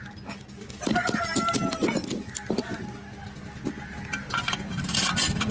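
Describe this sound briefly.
Steel parts of a handmade toy road roller clinking and scraping as they are handled and fitted together.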